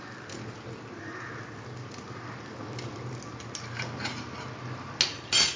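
Chicken gravy simmering in a stainless-steel kadai on a gas burner, a low steady hum with light scattered clicks. Near the end, two sharp clinks of steel utensils as a steel plate is handled over the pan.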